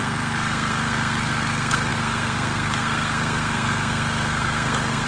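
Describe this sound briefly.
Honda F510 5-horsepower tiller engine starting.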